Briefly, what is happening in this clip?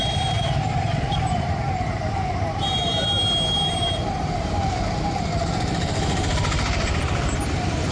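Police siren yelping in fast, repeated sweeps over loud street noise of engines and traffic.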